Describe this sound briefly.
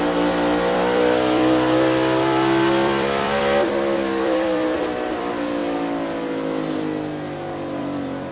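Chevrolet NASCAR Cup car's pushrod V8 at racing pace, heard from inside the cockpit. Its pitch falls and rises as it goes through the corners.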